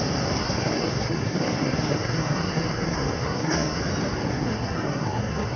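Steady outdoor background noise: a low rumble under a high hiss, with no distinct event.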